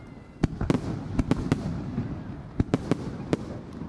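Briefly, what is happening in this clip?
Aerial firework shells bursting in a rapid barrage.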